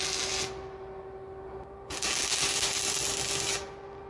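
Electric arc welding crackling and hissing in two short runs: the first stops about half a second in, and the second starts about two seconds in and stops near the end. A faint steady hum runs underneath.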